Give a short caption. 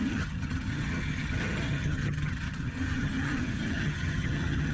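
Vehicle engine running under changing load, its pitch wavering up and down over a constant low rumble, with frequent knocks and rattles.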